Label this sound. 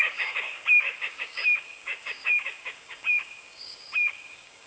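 animal calls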